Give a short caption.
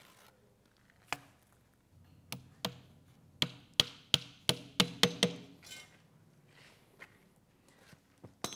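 Plastering trowel knocking and scraping as mortar is picked up and laid on a wall: scattered sharp taps.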